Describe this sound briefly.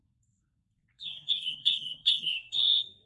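Caged Javan fulvetta (flamboyan, wergan Jawa) singing: two phrases of about five quick downslurred whistles each, ending on a higher flat note, with a few single notes between.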